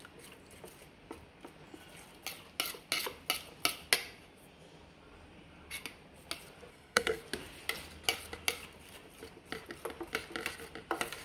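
A metal spoon stirs and scrapes thick raw corn pap paste in a stainless-steel bowl, breaking up small lumps, with irregular clinks of the spoon against the bowl's side. There is a brief lull a little past the middle.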